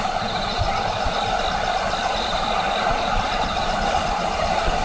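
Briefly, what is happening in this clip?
Firework fountain spraying a tall column of sparks, making a steady rushing noise that holds without a break.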